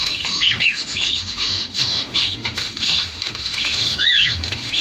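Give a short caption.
Many caged birds chirping and chattering at once: a dense, unbroken chorus of short, high-pitched calls.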